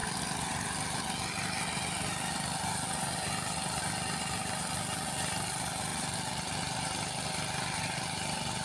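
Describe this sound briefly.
Power tiller engines running steadily under load with a fast, even chugging, as the tillers cultivate soil between sugarcane rows.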